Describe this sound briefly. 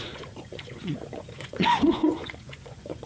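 A man gulping liquid straight from a plastic bottle in irregular swallows.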